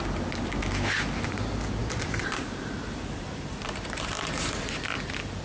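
Soft rustling and scuffing of hands handling a leather-covered sword scabbard, in several short bouts.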